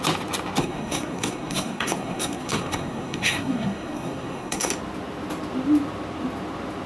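Kitchen knife chopping bean sprouts on a plastic cutting board: quick knocks of the blade on the board, about three a second, for the first three seconds or so, then a few scattered knocks and a quieter stretch.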